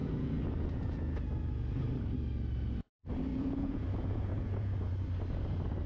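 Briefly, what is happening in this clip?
CFMoto 450MT motorcycle's 449 cc parallel-twin engine running while riding, the revs rising and falling a few times, with wind noise over the microphone.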